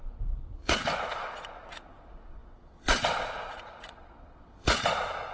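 Three shots from a Winchester Model 1892 lever-action rifle converted to .45 ACP, about two seconds apart, each with a short echoing tail. Faint metallic clicks of the lever being cycled come between the shots.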